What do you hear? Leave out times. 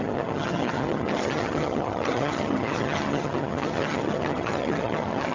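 A loud, dense rattling and clattering noise with many irregular clicks over a low rumble, starting suddenly out of silence, like a train running over rail joints.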